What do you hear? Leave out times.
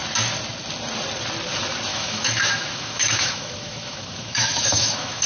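A metal spatula scraping and knocking against a stainless steel wok as sweet potato leaves are stir-fried, in short irregular strokes over a steady sizzle.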